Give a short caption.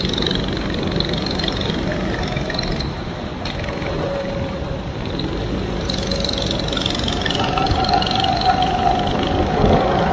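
Go-kart engine heard from the onboard camera under heavy wind and wet-track spray noise.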